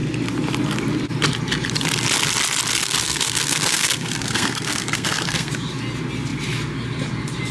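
Plastic snack bags and candy wrappers crinkling as they are handled and set down close by, loudest about halfway through, over a steady low hum.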